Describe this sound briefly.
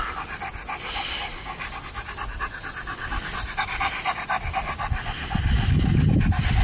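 A dog panting.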